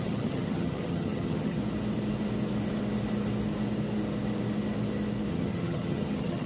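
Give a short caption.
Kidder 886 Centraflex central-impression flexographic printing press running, film web moving through its rollers: a loud, steady mechanical drone with a strong low hum under a wide, even hiss.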